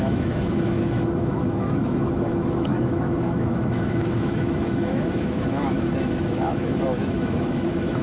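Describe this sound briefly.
Cabin noise of a Boeing 737 airliner taxiing, heard from a window seat over the wing: a steady, loud drone from the jet engines with a held hum running through it.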